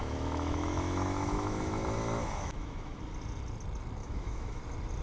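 Vitacci Bashan BSR Raven 250 motorcycle engine pulling under acceleration, its pitch rising steadily for about three seconds, then dropping back to a lower drone as the throttle eases, with wind rumbling on the microphone.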